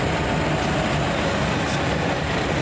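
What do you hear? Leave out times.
Loud, steady rumble of engine and road noise heard inside a moving car's cabin.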